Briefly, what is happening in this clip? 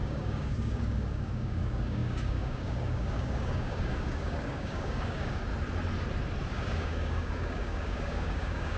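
City street traffic noise, steady, with a heavy low rumble of vehicles passing.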